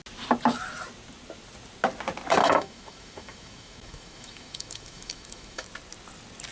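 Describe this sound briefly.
A few sharp clicks and knocks against a stone mortar as spices go in.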